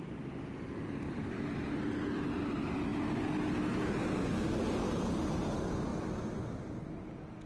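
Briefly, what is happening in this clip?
Fire engine driving past at close range.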